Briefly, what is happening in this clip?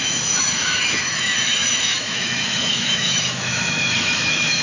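Open-top coal cars of a freight train rolling past, their steel wheels squealing against the rails in several high, shifting tones over a low rumble from the track.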